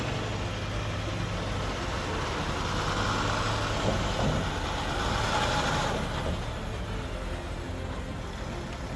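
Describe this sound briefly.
Heavy semi-truck's diesel engine running as it rolls slowly.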